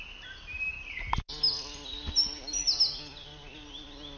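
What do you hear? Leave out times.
Outdoor ambience.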